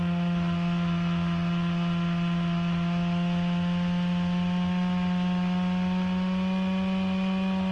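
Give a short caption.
Ultra Stick RC airplane's motor and propeller running steadily in flight, a loud, even buzz heard close-up from a camera on board, with a low rumble of air underneath.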